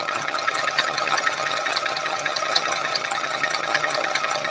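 Domestic sewing machine running steadily while stitching quilt patches: an even motor hum with a fast, regular needle ticking.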